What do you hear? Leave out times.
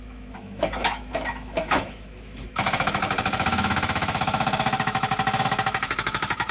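Backhoe-mounted hydraulic breaker hammering rock in rapid blows, in bursts.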